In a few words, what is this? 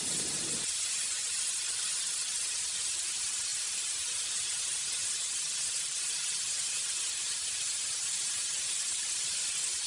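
sizzling meat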